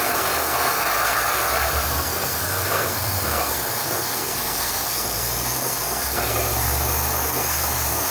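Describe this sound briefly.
Airbrush spraying paint: a steady hiss of air. A low hum comes and goes underneath.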